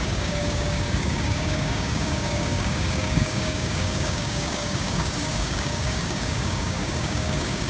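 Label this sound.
fountain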